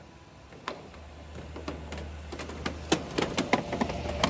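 Pickup truck driving across a bridge's wooden plank deck as it approaches and passes: the loose boards knock and clatter under the tyres over a low engine rumble. The clatter grows louder and denser through the second half as the truck draws alongside.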